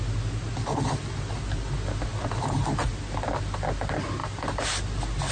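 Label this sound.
pen writing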